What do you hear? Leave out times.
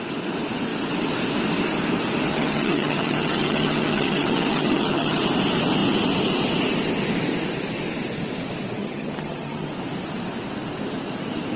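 Rain-swollen river rushing and churning in white, turbulent water.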